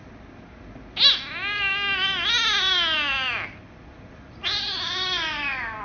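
Kitten giving two long, loud, drawn-out angry meows, each falling in pitch, while the other kitten grabs at it. The first starts sharply about half a second in, and the second begins past the middle and is still going at the end.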